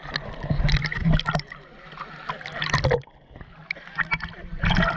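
Seawater splashing and sloshing over a waterproof action camera bobbing at the surface, in and out of the water, with sharp splashes and a sudden drop in loudness about three seconds in.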